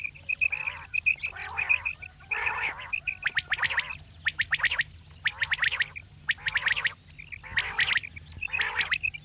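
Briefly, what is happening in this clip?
Female common quail calling over and over.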